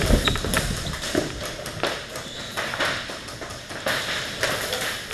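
Footsteps running on a concrete floor, with irregular sharp clicks and knocks.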